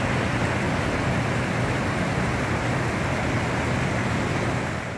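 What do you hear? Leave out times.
Mountain stream rushing over boulders and rock slabs in small cascades, a steady rush of water.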